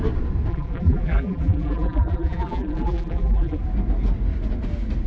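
Tram running on its rails: a steady low rumble with a faint tone that slowly falls in pitch, and a few light clicks.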